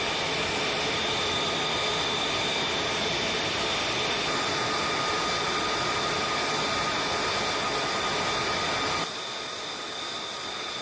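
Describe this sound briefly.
F-35A Lightning II's Pratt & Whitney F135 turbofan running at ground idle: a steady high whine over a rush of noise.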